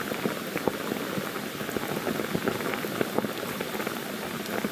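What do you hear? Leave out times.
Pouring rain falling steadily on forest foliage: an even hiss thick with the patter of individual drops.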